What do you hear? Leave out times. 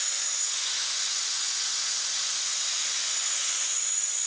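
Ozito angle grinder with a diamond brick-cutting blade running without a break and grinding into a clay brick: gritty cutting noise over a steady high whine from the motor and blade.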